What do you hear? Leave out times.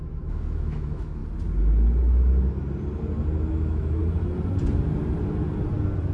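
Cummins ISCe 8.3-litre diesel engine and ZF Ecomat five-speed automatic gearbox of a Transbus Trident double-decker, heard from inside the bus while it is under way.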